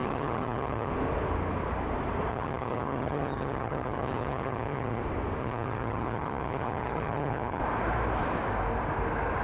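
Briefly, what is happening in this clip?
Steady city street and traffic noise picked up from a moving bicycle, with a constant low rumble.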